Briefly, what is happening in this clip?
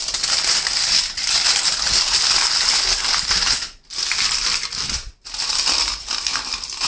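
Aluminium foil crinkling as it is pressed and folded over a ramekin, in bursts with short pauses.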